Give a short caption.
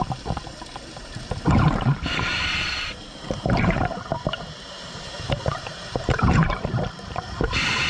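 Scuba diver breathing through a regulator underwater.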